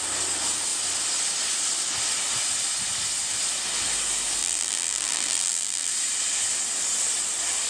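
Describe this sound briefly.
Double Fairlie steam locomotive Merddin Emrys standing in steam with a loud, steady hiss of escaping steam.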